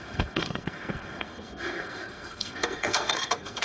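Metal tools being handled: clicks and clinks of sockets and a socket wrench, a few about half a second in, a cluster about three seconds in and a sharp click near the end.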